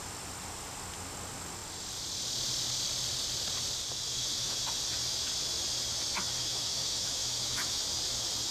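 Insect chorus: a steady, high-pitched shrill drone that swells about one and a half seconds in, with a few faint short ticks over it.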